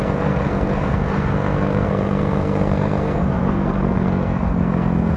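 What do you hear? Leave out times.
Motorcycle engine and exhaust running steadily while the bike is ridden at cruising speed, with wind rumble on the microphone.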